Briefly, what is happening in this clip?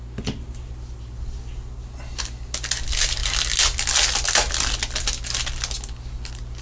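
Foil trading-card pack being torn open.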